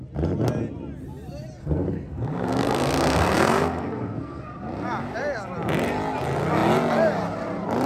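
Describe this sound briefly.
A car's engine revving hard over and over, its pitch rising and falling again and again, with tyres spinning and squealing as the car does donuts.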